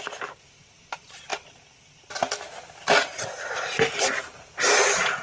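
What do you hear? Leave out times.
Unboxing handling noise: cardboard packaging rustling, scraping and tearing in irregular bursts, with sharp clicks and taps as the carrying case and the Jabra Evolve2 65 wireless headset are handled.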